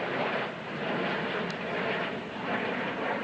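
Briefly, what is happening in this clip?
Two F-4E Phantom II jets' General Electric J79 turbojets, loud and steady, as the pair passes low in formation on a go-around.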